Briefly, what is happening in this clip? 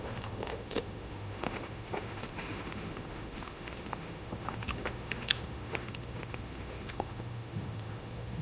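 A person eating fresh strawberries up close: biting and chewing, with scattered wet mouth clicks and smacks. A low steady hum runs underneath.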